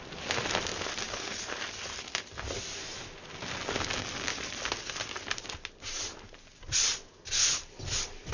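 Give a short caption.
Hands crushing and rubbing old reformed gym chalk: a soft, powdery crunching and crumbling with many short gritty strokes.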